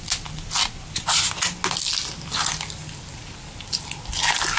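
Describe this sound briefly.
Slime being pressed and squished by hand, with scattered sticky pops and clicks as air pockets burst.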